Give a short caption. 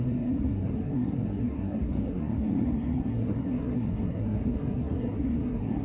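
Steady jet airliner cabin noise: a dense drone of engines and rushing air, with a steady low hum over it.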